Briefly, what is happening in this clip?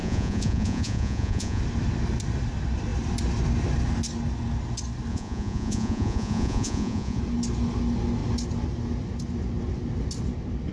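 Loaded coal train passing close by: a steady heavy rumble thick with rapid clicking of steel wheels over the rails.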